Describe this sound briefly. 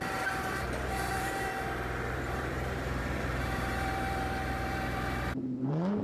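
Kubota L3901 tractor's three-cylinder diesel engine running steadily under load while it works the front loader.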